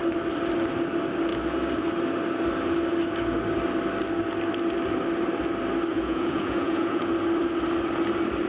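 Steady hum and whir of running workshop machinery, with a constant low drone and a fainter higher tone held throughout. A few faint clicks and rustles of the plastic sheets being handled.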